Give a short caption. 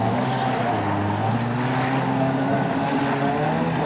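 Stand-up jet ski engines running at the water's edge, their pitch holding and stepping up and down as they are revved, over a steady wash of noise.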